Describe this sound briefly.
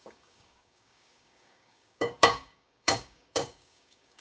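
Eggs being cracked against a mixing bowl and dropped in, with short, sharp taps and clinks that come in small clusters with quiet gaps between them.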